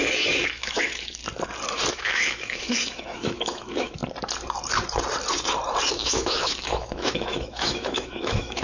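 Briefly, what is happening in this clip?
Wet eating sounds of sauce-soaked fried chicken: biting and chewing with sauce squelching and dripping, a dense, irregular run of crackly clicks.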